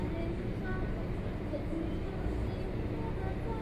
East Nanjing Road Station, Shanghai - Line 10 (Shanghai Metro)
Arrival voice inside in front of the station, Walking inside the station, Binaural recordings, Zoom H6+ Soundman OKM II
Huangpu, Shanghai, China, 1 December 2013